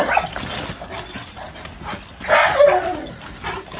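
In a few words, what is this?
dog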